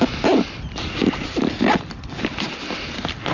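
Zipper on a fabric Husqvarna chainsaw carry bag being pulled in a few short, irregular rasps, with rustling as the bag is handled.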